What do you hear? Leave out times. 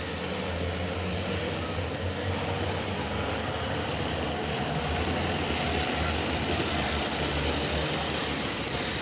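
Engines of a pack of racing karts buzzing together as they race around the circuit.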